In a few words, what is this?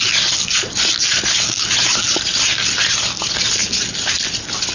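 chewing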